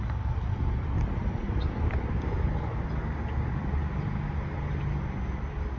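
Low, steady rumble of a vehicle engine under outdoor background noise, with a faint hum that swells and fades.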